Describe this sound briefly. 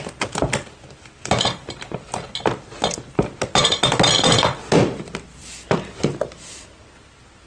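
A spatula stirring fluffy slime in a plastic tub: repeated knocks, taps and scrapes against the tub's plastic sides in busy runs with short pauses, as colour is mixed in until no white streaks remain.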